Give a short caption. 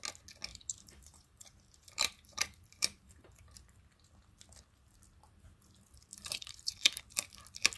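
German shepherd puppy chewing raw chicken on the bone: irregular crunches and clicks.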